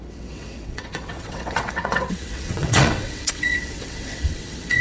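Microwave oven being worked: a thump and a sharp click, then two short high keypad beeps about a second apart. A low steady hum starts with the second beep near the end as the oven begins running.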